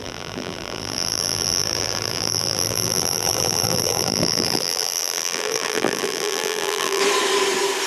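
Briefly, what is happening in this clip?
JR 205 series 5000 sub-series electric commuter train running past on a curve and slowing to stop. Its wheels squeal high and steadily on the curve, while its VVVF inverter traction motors whine in several tones that fall in pitch as it brakes.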